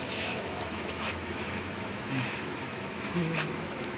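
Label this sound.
background noise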